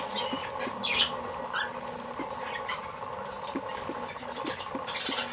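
Baby cockatiel pecking and nibbling at its food: soft, irregular clicks and taps of its beak, with a few brief high squeaks.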